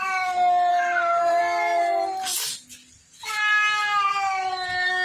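Domestic cat yowling at another cat in two long, drawn-out calls, each slowly falling in pitch, with a short hiss between them. This is an aggressive warning-off among cats crowding the food.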